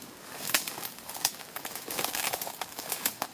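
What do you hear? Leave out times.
Leaves and twigs rustling and snapping as someone moves and crouches in dense undergrowth.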